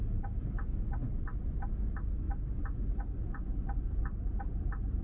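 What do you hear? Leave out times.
Steady low road rumble of a car driving at speed.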